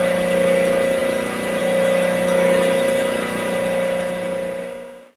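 Steady electric motor hum with a slow rise and fall in loudness, cutting off suddenly about four and a half seconds in.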